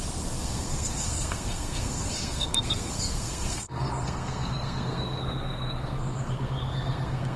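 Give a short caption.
Steady low rumble of outdoor background noise, with a few faint high chirps.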